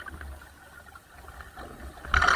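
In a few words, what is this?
boat hull water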